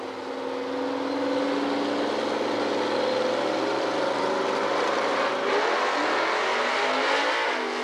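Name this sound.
race car engine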